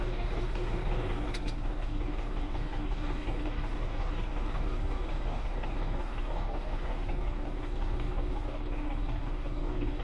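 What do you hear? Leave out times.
Keys jingling and clicking in the ignition of a Case JX1070C tractor.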